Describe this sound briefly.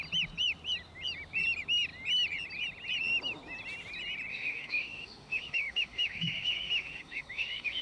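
Mute swan cygnets, about 20 days old, cheeping without a break in a dense chorus of short, high peeps.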